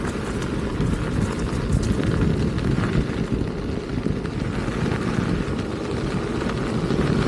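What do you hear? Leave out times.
Wind rushing over the microphone while riding a Begode Master electric unicycle, with the faint whine of its hub motor rising and falling in pitch as speed changes.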